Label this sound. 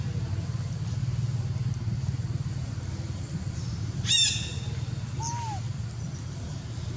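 animal call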